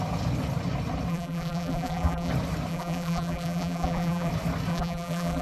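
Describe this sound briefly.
Portable drum concrete mixer running with a steady low hum. Two sharp knocks come late on.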